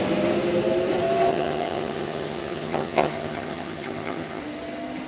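Kintetsu Ikoma Line electric train pulling away from the platform, its motor whine slowly rising in pitch as it gathers speed. The wheels give a sharp clack at the start and two more about two and a half seconds in. The sound fades as the train draws away.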